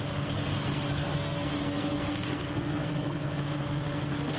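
Commercial kitchen extraction fans running: a steady, loud mechanical hum with a low droning tone and rushing air, with a few faint clicks.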